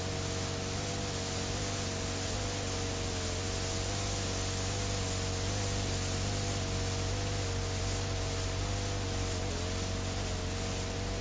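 Steady hiss and low mains hum from a blank stretch of videotape being played back, with two faint tones that waver in pitch.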